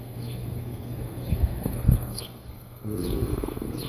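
A small bird chirping repeatedly in the background, short high falling notes about every half second. A few soft low knocks come in the middle, and a brief low hum about three seconds in.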